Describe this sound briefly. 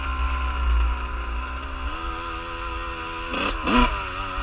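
Dirt bike engine heard from the bike itself while riding. It revs up and drops back again and again as it works through the gears, with wind rumbling on the microphone.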